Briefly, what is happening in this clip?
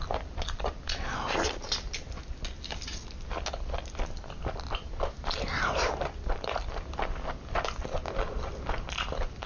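Close-miked eating: a person biting into and chewing curry-coated chicken drumsticks, with many short sharp clicks and crunchy bites among the chewing.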